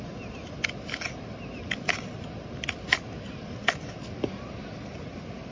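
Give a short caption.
Hook knife carving the bowl of a butternut spoon.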